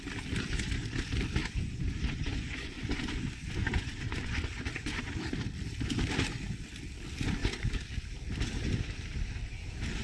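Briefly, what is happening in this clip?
Yeti SB150 full-suspension mountain bike descending a rough rocky trail: a steady rumble of wind on the camera microphone, with the constant rattle and clatter of tyres and frame over rock.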